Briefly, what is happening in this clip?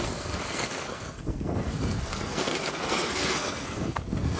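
Skis carving down a groomed piste.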